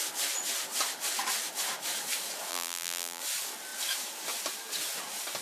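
Metal spatula scraping and tossing noodles around a wok, a quick run of scrapes about three a second over a steady frying hiss.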